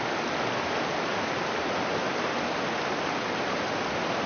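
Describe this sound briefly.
River rapids: a steady rush of water tumbling over rocks, with no breaks or changes.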